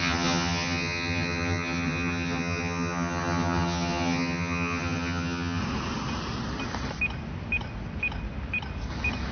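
Street noise from passing car traffic and wind. From about six and a half seconds in, a pedestrian crossing signal ticks steadily about twice a second.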